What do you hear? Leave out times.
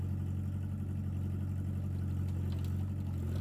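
Compact excavator's diesel engine running steadily under hydraulic load, its pitch shifting a little as the boom and bucket work. The bucket scrapes and knocks against burnt debris.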